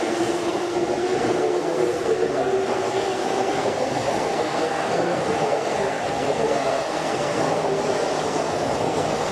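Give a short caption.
A JR East E233-3000 series electric commuter train pulling out and picking up speed, its cars passing close by with a loud, steady run of wheel and motor noise.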